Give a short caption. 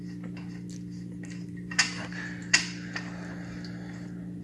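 A few light, sharp clicks as a spark plug is screwed by hand into the cylinder head of a YD100 two-stroke engine, over a steady low hum.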